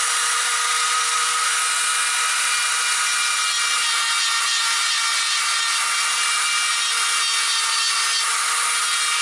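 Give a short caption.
Handheld electric carving tool running at a steady high whine, its bit grinding and rounding off the chopped top of a ficus trunk.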